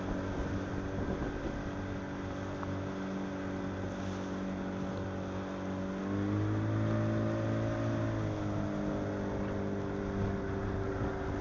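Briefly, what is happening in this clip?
Motorboat engine running steadily at an even pitch.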